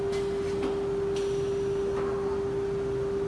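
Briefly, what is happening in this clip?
CNC router with automatic loading and unloading running with a steady, single-pitched whine, with scattered clicks and knocks as a panel is slid onto its table.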